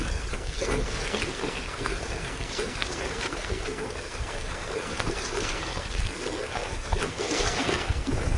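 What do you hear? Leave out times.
Kayak on a flowing river: water rushing and lapping close to the hull.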